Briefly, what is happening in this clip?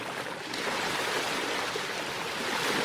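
Sea water washing and lapping: an even rushing hiss that swells and eases a few times, with no engine note.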